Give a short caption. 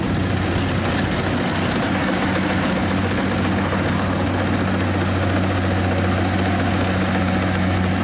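Kubota DC70 Plus rice combine harvester running steadily while harvesting: a loud, even diesel engine drone with the machine's working clatter.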